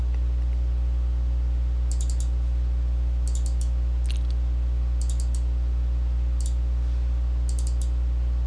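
Computer mouse button clicking in quick pairs and triples, about six bursts spread over several seconds: double-clicks opening folders one after another in a file dialog. A steady low hum runs underneath.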